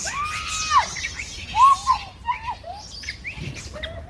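A large troop of macaques calling over one another: many short, arching, whistle-like coos and squeals overlapping, with a harsh hissy shriek near the start.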